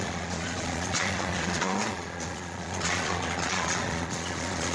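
Vertical form-fill-seal powder packaging machine running: a steady low motor hum under dense mechanical clatter, with repeated sharp clacks.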